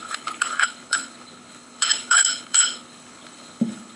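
Steel spoon clinking against the small serving bowl and the rim of a stainless steel mixing bowl while scraping leaves in: short ringing clinks in two quick clusters, then one duller knock near the end.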